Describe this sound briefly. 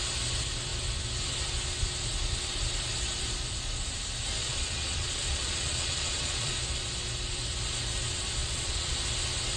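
Aerosol spray can releasing a continuous spray: a steady, even hiss with no breaks.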